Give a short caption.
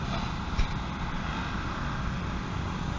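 Low rumble of wind on the camera's microphone over a steady hum of distant vehicle engines.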